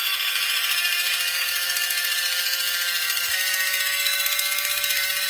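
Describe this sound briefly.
Kitchen Mama battery-powered electric can opener running on top of a can, its small motor whirring steadily as it cuts around the lid.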